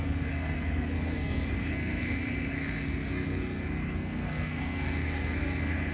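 A motor vehicle engine running steadily: an even low hum with no revving, with a faint steady whine above it.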